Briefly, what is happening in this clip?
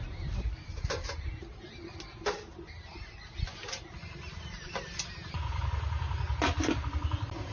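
Small steel bowls clinking as they are set down into a perforated steel steamer.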